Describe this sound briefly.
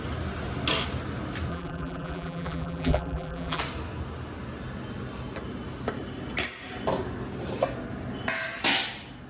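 Kitchen work at the stove: an aluminium pressure cooker and its lid being handled and closed, with metal utensils clinking and knocking many times over a steady low hum.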